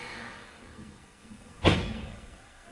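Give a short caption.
Inside a Keisei 3000-series commuter train car: a couple of short clicks.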